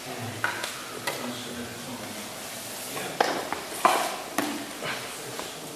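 Room sound of a listening audience: faint, low murmured voices, with three sharp clicks or knocks between about three and four and a half seconds in.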